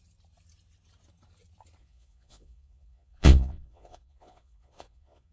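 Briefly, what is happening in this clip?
Dogs gnawing and crunching beef neck bones: scattered small cracks and crunches, with a grunting, snuffling quality.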